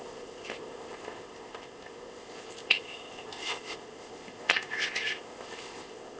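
A glass pot lid with a metal rim clinking against a stainless steel cooking pot as it is taken off, a short clink about two and a half seconds in and a louder clatter about four and a half seconds in.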